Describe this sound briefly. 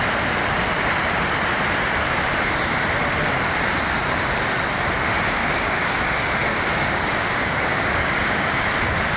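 River water rushing over rocks and a concrete block in a strong current: a steady, even rush that holds throughout.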